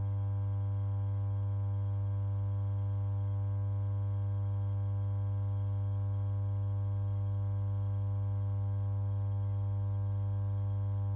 Varžupio g., Akademija, Lithuania - Electrical substation hum
Dual contact microphone recording of electrical substation hum, captured through metal beams.